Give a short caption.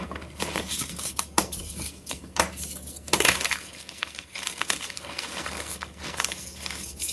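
Heart-shaped blocks of gym chalk being crushed by hand, crunching and crumbling into loose chalk powder that is squeezed between the fingers. A dense, irregular run of sharp crunches and crackles.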